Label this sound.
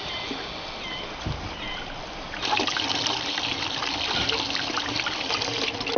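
running water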